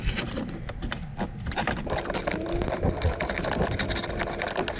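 Irregular plastic clicks and knocks as a relay is rocked and pulled out of its socket in a Mercedes 190E fuse and relay box.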